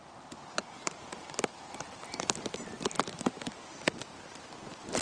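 Heavy rain: raindrops tapping irregularly on a plastic bag wrapped around the camera, several sharp taps a second over a light hiss, with a short rustling burst near the end.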